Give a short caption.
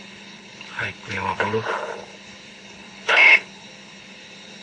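Yaesu FT-1802 mobile transceiver under test on the bench after repair.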